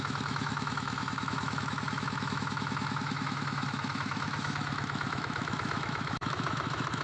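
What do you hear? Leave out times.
Vikyno RV145-2 14 HP single-cylinder diesel engine running steadily on a test run, its firing strokes coming as a fast, even chug.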